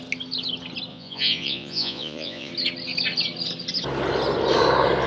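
Small birds chirping and calling repeatedly in quick, short notes over a steady low hum. About four seconds in, the hum changes and a rushing noise comes up beneath the chirps.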